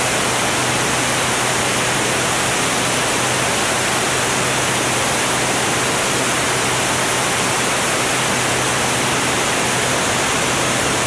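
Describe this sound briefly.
Steady rush of slipstream wind and engine noise from a camera mounted on a Formula One racing airplane flying at about 215 mph, with a constant low drone from the small piston engine underneath.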